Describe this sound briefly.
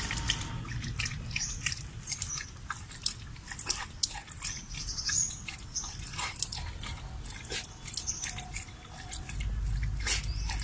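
A dog lapping water at a tap: a long run of small wet clicks.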